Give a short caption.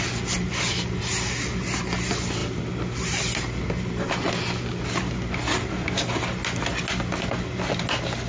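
HP Pavilion laptop's plastic top case being pressed down by hand and snapped back onto its base, a string of sharp plastic clicks and snaps.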